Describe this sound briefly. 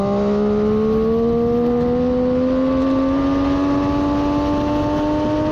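Motorcycle engine at race pace: it revs up through two quick upshifts, pulls in one long rising sweep.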